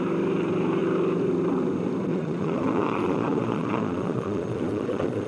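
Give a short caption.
Propeller biplane's piston engine running steadily.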